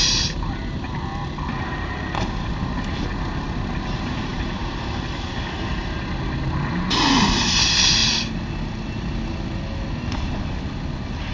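Steady wind rumble on the camera microphone, with about one-second bursts of hiss near the start and about seven seconds in, and a fainter one near the end, as snowboarders land on and slide across the inflated landing airbag.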